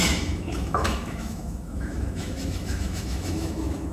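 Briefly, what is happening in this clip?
Kitchen handling noises from hands working over an aluminium pot.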